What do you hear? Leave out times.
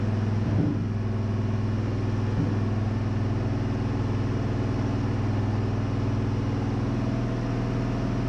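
Wood-Mizer engine running steadily at a constant pitch.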